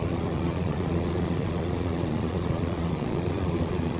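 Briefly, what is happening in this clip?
Fast river rushing over rapids, a steady even noise of moving water.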